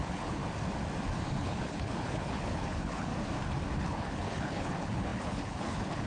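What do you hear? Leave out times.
Volcanic steam vent (fumarole) hissing with a steady, continuous rush of escaping steam.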